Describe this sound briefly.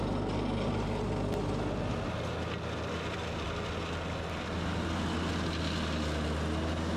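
Green Climber LV500 remote-controlled tracked flail mower running at working revs, its forward-mounted hammer flail spinning as it cuts through gorse. The engine note shifts in pitch and load several times as the machine works.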